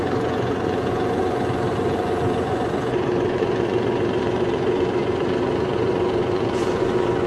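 Tractor diesel engine running at a steady speed, with a faint higher whine that drops out about two and a half seconds in.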